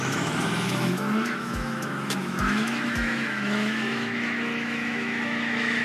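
Lifted Ford Super Duty dually pickup stuck in soft sand: its engine revs up and is held at high revs while the rear tyres spin, spraying sand. A few low thumps are heard early on.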